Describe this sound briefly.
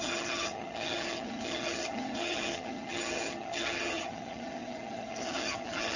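Small benchtop band saw running with a steady motor hum while its blade makes a quick series of short cuts through a strip of softwood, each cut a brief rasping burst.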